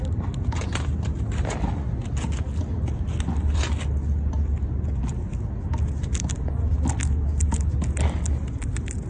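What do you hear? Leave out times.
Irregular dry crackling and clicking as a gray squirrel moves about on dry leaves close to the microphone, over a steady low rumble.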